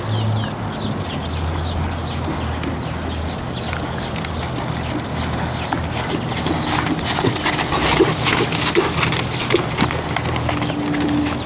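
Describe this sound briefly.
Horse's hoofbeats on a sand arena as a dressage horse trots under saddle.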